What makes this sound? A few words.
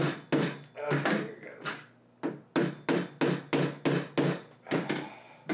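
mallet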